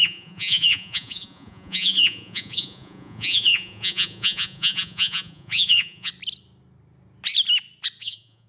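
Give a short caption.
Long-tailed shrike (cendet) singing in full, agitated voice: quick strings of sharp, downward-sweeping whistled notes broken by harsher, scratchy chattering phrases, in rapid bursts with short pauses between them.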